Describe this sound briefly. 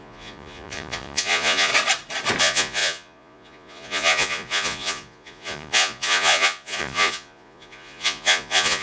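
Hacksaw cutting through a double-walled stainless steel drink bottle, a rasping of quick back-and-forth strokes.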